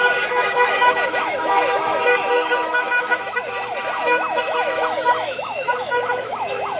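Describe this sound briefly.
Car horns blaring from passing cars.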